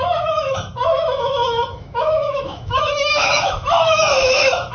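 One-day-old newborn baby crying: a string of about five wails, each about a second long, with short catches of breath between them.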